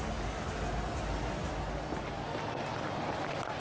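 Steady murmur of a cricket ground's crowd, with a single sharp crack of the bat striking the ball near the end.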